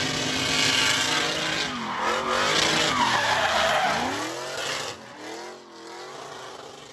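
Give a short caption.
2000 Pontiac Firebird Trans Am's LS1 V8 revving up and down again and again as the car drifts, heard from inside the cabin.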